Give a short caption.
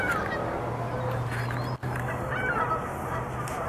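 A flock of geese honking, with many short calls overlapping throughout.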